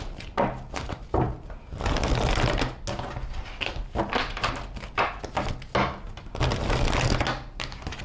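A deck of cards being shuffled by hand: soft slides and flicks of cards with a few sharper taps as they knock together, and longer runs of shuffling about two and six and a half seconds in.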